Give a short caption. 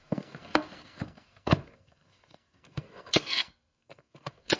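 Irregular clicks, knocks and snaps of hand work as the baseboard heater's wiring compartment is closed up.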